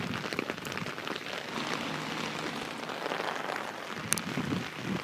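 Rain falling on an umbrella held overhead: a dense, steady spatter of drops.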